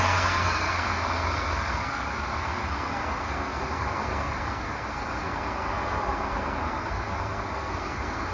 Entrance to cash and carry
Hertfordshire, UK